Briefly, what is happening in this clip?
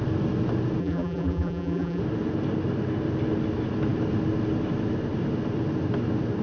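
Car ferry under way: a steady rumble of the ship's engines and machinery mixed with wind and sea noise over the open bow, with a constant drone running through it.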